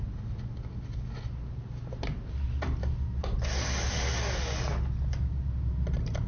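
A few light clicks of screws and plastic being handled, then a cordless power screwdriver runs for about a second and a half, driving in a mounting screw for the upper GPS module, with a high motor whine whose pitch sags as the screw seats.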